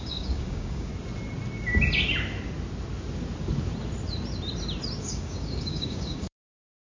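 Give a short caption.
Small birds chirping and twittering in quick runs of short high notes, with a couple of louder sliding calls.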